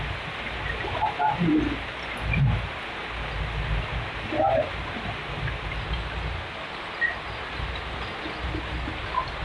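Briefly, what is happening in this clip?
Steady rain hiss.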